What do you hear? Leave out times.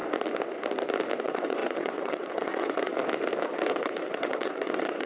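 Large fireworks display: a dense, continuous crackling and popping, many rapid reports blending into one steady rattle with no pauses.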